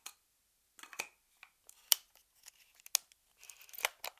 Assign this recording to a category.
Sound effects > Objects / House appliances